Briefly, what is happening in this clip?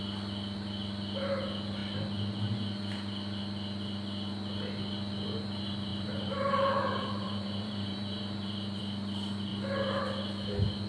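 Crickets chirping in a steady, even pulsing rhythm over a steady low electrical hum.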